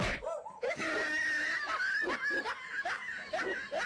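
A person laughing loudly and shrieking, in a string of short bursts, with a long high-pitched squeal held for about a second and a half near the middle.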